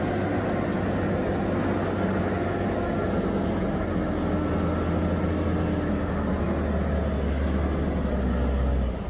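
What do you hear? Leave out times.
Shantui bulldozer's diesel engine working under load, its pitch sagging.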